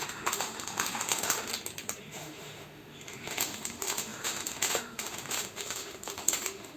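Crinkling and crackling of a small shiny plastic packaging pouch and cardboard box being handled and opened by hand, in quick, irregular rustles.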